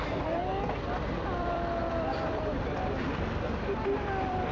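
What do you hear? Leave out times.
Ferry's engine running with a steady low rumble, with people's voices talking over it through most of the clip.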